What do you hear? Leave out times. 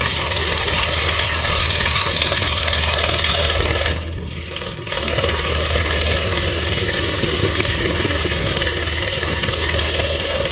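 Scroll saw running and cutting through a block of wood, a steady motor hum with the blade's rasp.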